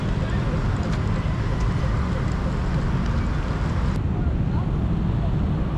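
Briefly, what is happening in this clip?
Steady street traffic on a busy multi-lane city road: a dense low rumble of car and motorbike engines running and passing.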